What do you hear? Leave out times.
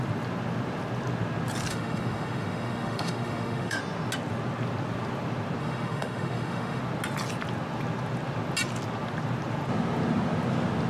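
Steady restaurant background noise with scattered sharp clinks of tableware.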